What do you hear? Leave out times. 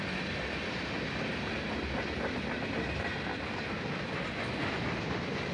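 Norfolk Southern freight train rolling past, its wheels on the rails making a steady, loud rumble.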